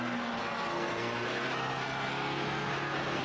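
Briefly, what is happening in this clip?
Ford Bronco's engine running under load as the 4x4 crawls through and out of a deep rutted trench.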